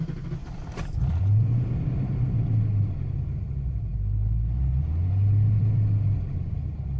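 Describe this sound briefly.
Fox-body Mustang's built V8 with a big cam, on Holley Terminator X fuel injection, being warm-started.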